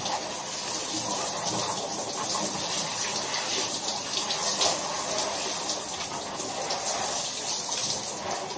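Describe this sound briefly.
Shower water spraying steadily onto a person and the tub.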